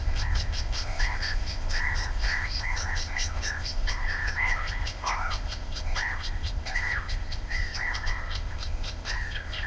19:00 Berlin, Buch, Moorlinse - pond, wetland ambience